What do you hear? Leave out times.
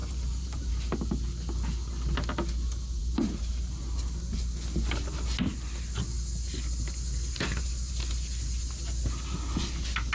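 Scattered small plastic clicks and knocks of hands and a small pick working at the hose fittings of a windshield washer pump on its plastic fluid reservoir.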